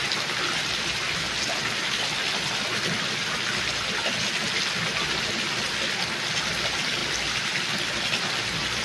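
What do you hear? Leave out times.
Water sheeting down a stone water wall and splashing into a shallow pebble-lined pool: a steady, even hiss of falling and splashing water.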